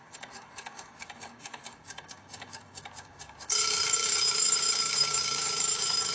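Chicken-shaped wind-up kitchen timer ticking rapidly as it winds down, then its bell ringing loudly and steadily from about three seconds in: the set cooking time is up.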